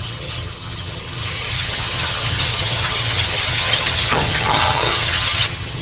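Hot fat and juices sizzling in the roasting pan of a stuffed capon fresh from the oven for basting, a steady hiss that cuts off suddenly near the end. A single knock about four seconds in.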